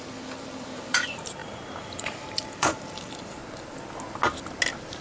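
Eating rice and chicken curry by hand from a stainless steel plate: a handful of sharp clicks and taps of fingers and food on the steel, the loudest about three and four and a half seconds in.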